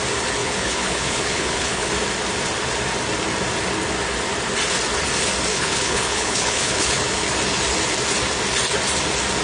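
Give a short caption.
Chicken thighs, cabbage and carrot sizzling in a stainless steel frying pan, with the tongs clicking against the pan now and then over a steady low hum.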